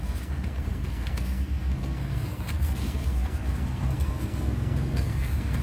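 Steady low rumble of background noise with a few faint clicks.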